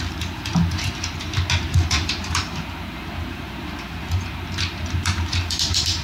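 Hard plastic parts of a Transformers action figure clicking and rattling as it is handled and its panels and joints are shifted. The clicks are irregular, with a quick run of them about five and a half seconds in.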